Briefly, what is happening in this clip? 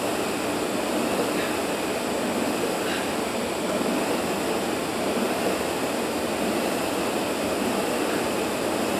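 Steady air noise of fans or air conditioning in a large gym.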